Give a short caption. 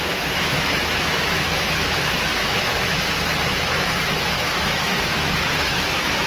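Steady hiss of moving water, even and unbroken, with a faint low hum underneath.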